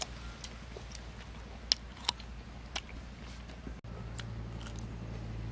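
Crisp crunches of teeth biting into and chewing a raw green guava, several sharp ones in the first three seconds. From about four seconds in, a steady low hum takes over.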